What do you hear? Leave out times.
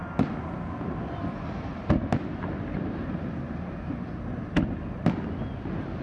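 Aerial fireworks shells bursting overhead.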